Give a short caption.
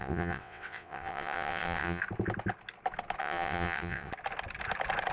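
Bajaj household sewing machine with a round bobbin hook running, its needle bar and hook making a rapid, even clatter of clicks.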